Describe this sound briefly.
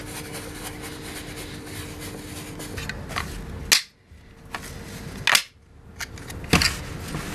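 Handling and assembly of 3D-printed plastic dust-shoe parts and pliers: a run of sharp clicks, taps and short scrapes.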